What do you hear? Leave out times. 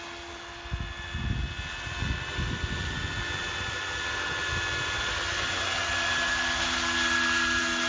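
Roban EC-225 Super Puma 700-size electric model helicopter.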